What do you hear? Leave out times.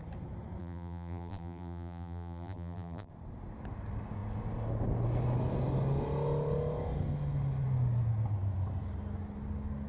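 Sports car engines accelerating hard on the street.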